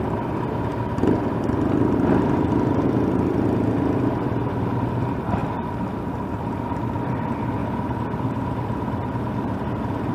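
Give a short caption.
Motorcycle engines running in slow traffic.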